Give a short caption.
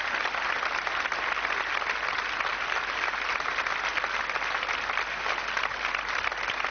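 Large audience applauding steadily, a dense, even wash of clapping from thousands of hands.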